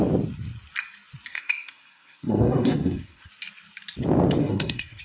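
Wooden spatula stirring thick, sticky wheat halwa in a pan, now cooked down until it pulls together. Each stroke is a dull, low rush, coming about every two seconds, with small clicks of utensils against the pan in between.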